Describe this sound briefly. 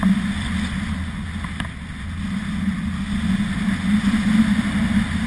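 Skis hissing and scraping over groomed snow on a downhill run, mixed with wind buffeting the camera microphone.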